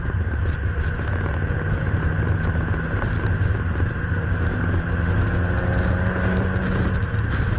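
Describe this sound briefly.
Nissan Pulsar GTI-R's turbocharged SR20DET four-cylinder engine pulling along the road, its note climbing under acceleration several times and dropping back, over steady wind and road noise on the outside-mounted camera.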